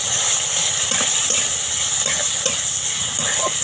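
Chopped onion, green chilli, tomato and garlic sizzling in hot oil in a karai (wok), stirred with a flat metal spatula that scrapes and clicks against the pan about five times.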